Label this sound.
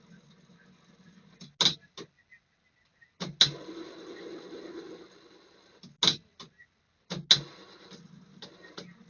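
cassette deck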